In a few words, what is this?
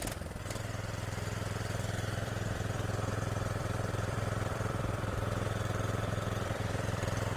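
small engine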